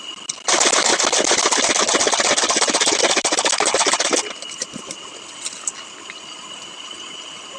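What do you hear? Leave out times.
Ice cubes clattering into a plastic cup.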